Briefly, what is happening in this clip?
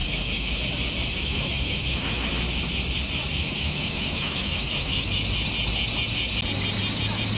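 Loud chorus of cicadas buzzing in a fast, even pulsing rhythm.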